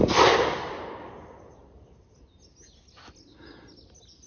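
A single distant gunshot: a sharp crack just after the start that rolls away in a long fading echo over about two seconds.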